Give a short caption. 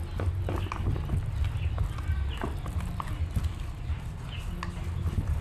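A wooden spatula stirring thick yam batter in a stainless steel bowl: irregular taps, clicks and scrapes against the metal, over a low steady hum.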